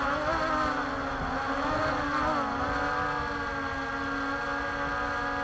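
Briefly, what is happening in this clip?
Multirotor camera drone's motors and propellers, heard from its onboard camera.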